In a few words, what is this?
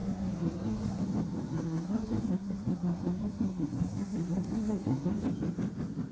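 steam train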